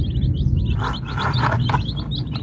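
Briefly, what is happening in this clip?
A flock of baby chicks peeping continuously, many rapid high-pitched cheeps overlapping.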